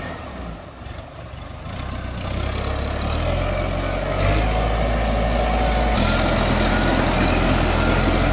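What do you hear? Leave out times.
Tractor diesel engine running steadily as it pulls a rotary tiller through a flooded rice paddy.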